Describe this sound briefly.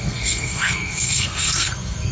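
Forest ambience: a steady high insect drone.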